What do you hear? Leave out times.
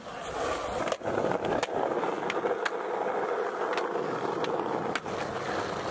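Skateboard wheels rolling on rough pavement, with a handful of sharp clacks as the board pops onto the ledge and lands.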